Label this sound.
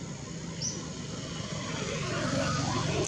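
chirp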